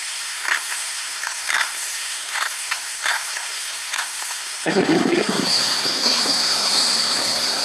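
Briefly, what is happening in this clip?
Small electric percolator perking.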